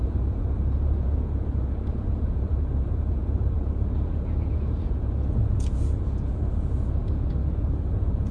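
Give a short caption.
Steady low rumble of a car heard from inside the cabin while it creeps in slow traffic.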